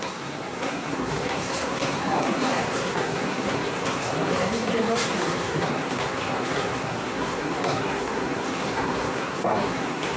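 Steady room noise with a low hum, and a few faint clicks of a pen tapping and writing on an interactive touchscreen board.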